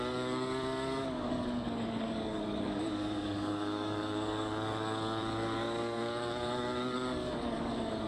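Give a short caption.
Honda CRM50 two-stroke single, bored out to 63 cc, running under way on the bike being ridden. Its revs climb and drop back several times.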